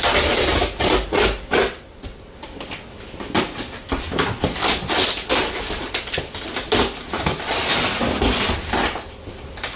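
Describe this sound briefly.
A cardboard shipping box being opened by hand: packing tape ripped off and the flaps and paper inside rustling and crinkling, in repeated irregular bursts.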